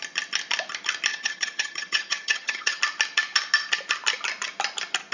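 A metal fork beating an egg in a small glass bowl, clinking against the glass in a fast, even rhythm of about eight strokes a second, then stopping shortly before the end.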